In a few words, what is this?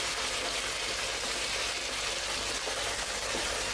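frying food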